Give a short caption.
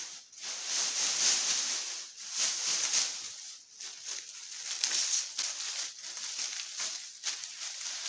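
Dried birch branches and their leaves rustling and crackling as they are handled and laid out in bunches, in uneven bursts, with a few sharper snaps along the way.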